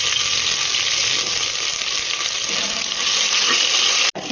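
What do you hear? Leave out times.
Ginger-garlic paste sizzling hard in hot oil with whole spices in an aluminium pressure cooker, stirred with a steel ladle.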